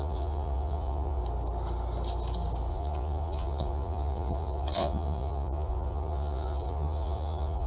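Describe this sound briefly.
Paper being handled and pressed on a craft table, with faint rustles and small ticks over a steady low hum.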